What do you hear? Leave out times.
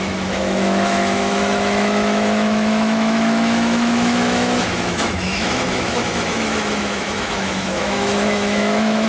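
Sunbeam Lotus's 2.2-litre Lotus four-cylinder engine under full racing load, heard inside the car.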